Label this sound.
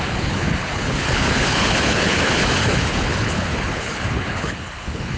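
ocean waves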